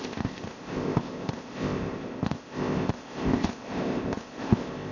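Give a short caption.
Fireworks display: aerial shells bursting overhead, a string of sharp bangs in quick, irregular succession.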